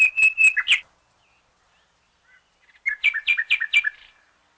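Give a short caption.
A bird chirping: a run of about ten quick, evenly repeated high notes.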